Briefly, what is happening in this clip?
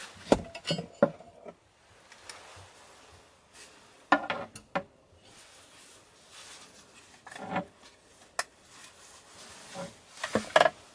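Irregular handling sounds.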